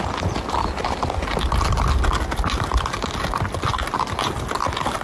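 Riding and pack horses walking on a gravel road: an uneven clip-clop of hoof strikes that cuts off abruptly near the end.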